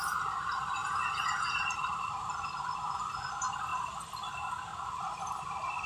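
Combine harvester running in a paddy field, a steady droning hum with low rumbling noise underneath.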